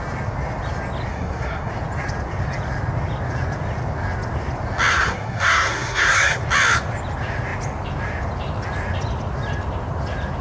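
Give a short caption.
Crows cawing.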